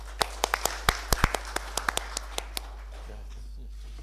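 Brief, scattered applause from a small audience: a loose run of sharp claps that thins out and stops about three seconds in.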